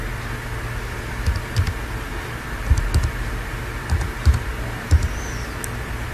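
Computer keyboard keys tapped in an irregular run of short clicks, starting about a second in, over a steady low hum and hiss.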